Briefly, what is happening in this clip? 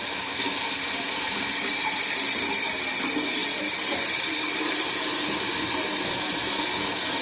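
Bathroom sink tap running steadily while teeth are brushed.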